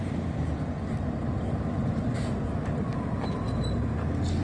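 Diesel buses and cars idling and creeping in slow street traffic: a steady low engine noise, with a faint engine tone gliding slowly upward near the end.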